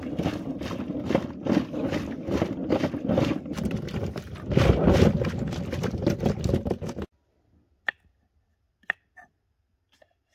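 Water splashing as vegetables are swirled in a stainless steel bowl, stopping abruptly about seven seconds in. Then come a few sharp knocks of a knife cutting cucumber on a wooden board.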